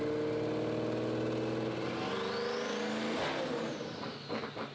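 Twin-turbo C8 Corvette's V8 at full throttle on a chassis dyno during a boosted pull, with a high whine climbing steadily. About three and a half seconds in the throttle closes and the whine falls away as the engine and rollers wind down.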